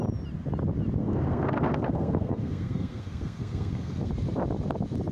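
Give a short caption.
Wind buffeting the microphone, with sea waves washing onto a shingle beach underneath.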